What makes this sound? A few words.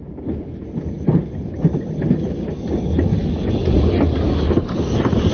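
steam locomotive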